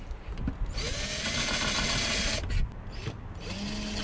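Electric drill run in short bursts, spinning up with a rising whine each time, as the bit marks hole positions on a camper van's roof for solar panel mounts. One burst lasts about a second and a half; a second one starts near the end.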